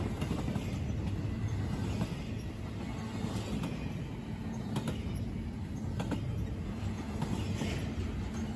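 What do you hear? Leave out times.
Loaded double-stack container well cars of a CSX freight train rolling past: a steady rumble of steel wheels on rail with repeated clicking over the rail joints, swelling and easing in loudness.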